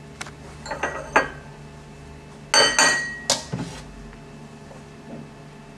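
Tableware being handled: light clicks, then two loud ringing clinks about three seconds in and a few duller knocks, as a vacuum coffee jug is reached for and lifted beside a cup and saucer. One more sharp click near the end.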